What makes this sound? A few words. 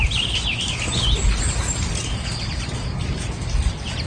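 songbird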